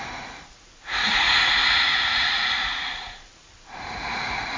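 Slow, deep Ujjayi breathing: a soft rushing through the throat, each breath lasting two to three seconds, with short pauses between. One breath fades out just before a second in, a louder one follows, and another begins near the end.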